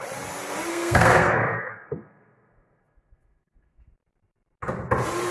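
Cordless drill driving screws to fix a corner-saver cabinet fitting, in two runs of about two seconds each, about three seconds apart. Each run has a steady motor note that gets louder toward its end.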